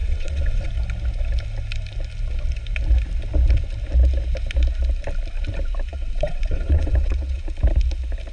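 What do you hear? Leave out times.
Underwater sound heard through a camera in its housing: a loud low rumble of moving water with scattered clicks and crackles.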